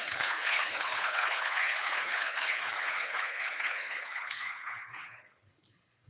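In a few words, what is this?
applause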